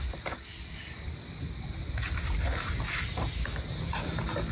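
Crickets trilling steadily and faintly, with a few light knocks scattered through.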